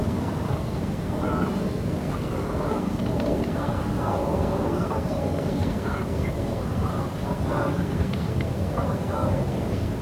La Courneuve, France - Espaces Calmes - Parc Départemental Georges-Valbon